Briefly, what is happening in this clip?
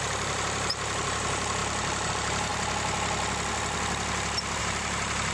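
Massey Ferguson tractor engine running steadily under load while pulling a seed drill.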